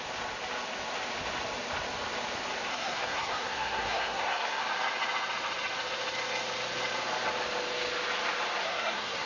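Eurocopter H135 helicopter flying overhead, a steady rushing noise of its rotors and turbines with faint whining tones.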